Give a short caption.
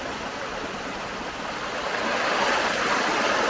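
Small forest brook running over rocks.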